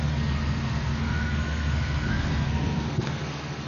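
Outdoor sports-field ambience with a steady low rumble and a faint wavering tone in the middle. A single sharp knock comes about three seconds in.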